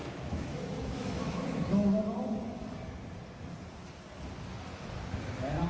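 Radio-controlled 2WD racing buggies running round the track, their motors and tyres heard together with people's voices.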